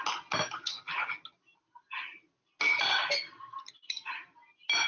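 Steak knife and fork clinking and scraping against a dinner plate as a steak is cut, in three clusters of sharp clinks that ring briefly. The loudest clink comes near the end.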